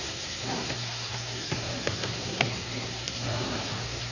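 Tteokgalbi patties sizzling in oil on a flat steel griddle: a steady frying hiss with scattered small pops and crackles, over a steady low hum.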